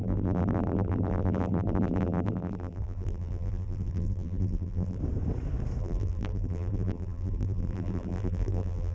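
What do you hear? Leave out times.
Wind buffeting a GoPro camera's microphone during a fast ski run through powder snow, with skis running through the snow.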